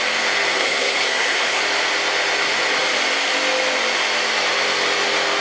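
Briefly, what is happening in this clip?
Handheld power tool running steadily on white PVC pipe: a continuous motor noise with a high, steady whine.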